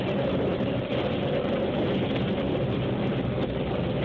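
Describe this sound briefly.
KiHa 40 diesel railcar's engine running steadily, heard from inside the cab as the railcar travels along the track.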